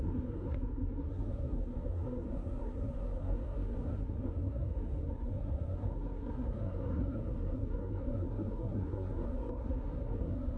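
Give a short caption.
Steady wind rumble and road noise from a bicycle riding at race speed, picked up by a camera microphone on the bike or rider.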